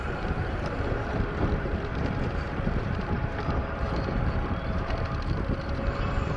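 Wind buffeting the microphone of a camera on a moving road bike, a loud steady rumbling noise.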